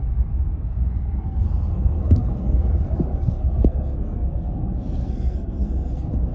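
Car driving steadily, with a low rumble of engine and road noise heard from inside the cabin, and two faint knocks near the middle.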